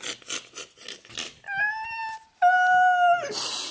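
A man laughing hard: rapid breathy wheezing pulses, about four a second, then two long high-pitched squealing cries, then a sharp hissing gasp for breath near the end.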